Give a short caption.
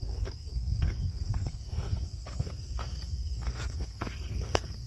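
Steady high-pitched chorus of insects.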